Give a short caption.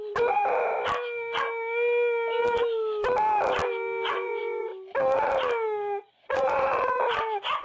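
Beagle–bluetick hound mix howling: a series of long drawn-out howls, each sliding slightly down in pitch, with short yelps between them.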